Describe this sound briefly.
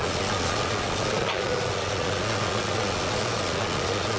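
John Deere 200C LC excavator's diesel engine running steadily under work, with a higher whine that comes and goes as the boom and bucket move.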